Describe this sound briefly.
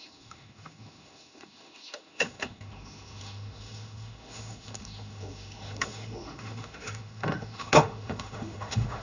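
Close-up eating sounds: chewing food, with sharp clicks of chopsticks against plates and bowls.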